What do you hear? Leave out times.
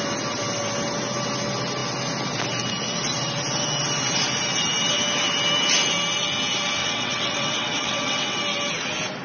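Steady electric machine hum with faint whining tones, broken by a few sharp clicks and knocks.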